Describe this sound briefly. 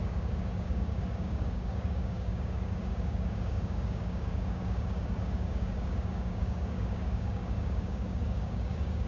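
Steady, unchanging drone of a ferry's engines under a loud rushing noise of wind and churned wake water.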